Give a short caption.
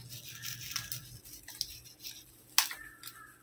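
Dry nori seaweed being torn and crumbled by hand.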